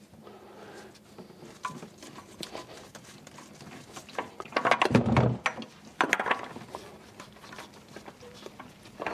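Clicks, scrapes and knocks of hands and a tool working loose the spin-on hydraulic oil filter under a compact tractor, with a louder scraping, rustling stretch about four and a half to six and a half seconds in.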